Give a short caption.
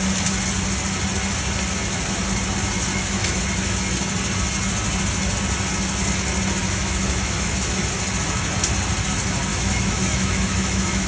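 Steady machine drone with a low hum and a few faint ticks: the Flex CNC long-bed mill running as its axis traverses a dial indicator along the vises.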